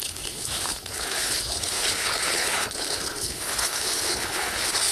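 Crunching and scraping of embers and ash as a clay cooking pot is pried out of the fire, in two denser spells.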